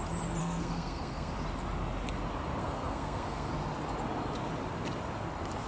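Steady distant traffic rumble, with a small songbird's short trill falling in pitch near the start and a few faint high chirps later.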